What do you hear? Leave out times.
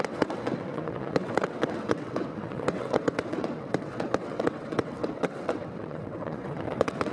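Aerial fireworks display going off.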